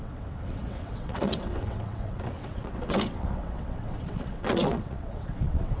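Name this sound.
squeeze bottle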